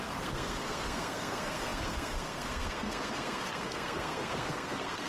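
Steady rush of a shallow river rapid around a whitewater kayak, with the small splashes of paddle strokes in the water.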